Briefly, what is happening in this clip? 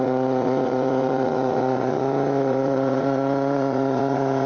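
Portable fire pump's engine running at full throttle, pumping water through the charged hose lines to the nozzles.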